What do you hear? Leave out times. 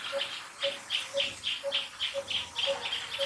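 Woodland birds and insects.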